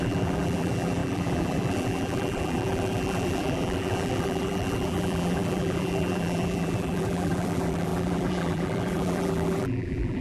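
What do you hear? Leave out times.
Mazak multi-tasking CNC machine cutting metal: a steady spindle and machining hum with fixed low tones. A faint high whine runs through the first part.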